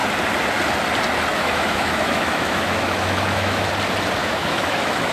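Fast, shallow mountain river rushing over rocks: a steady rush of whitewater.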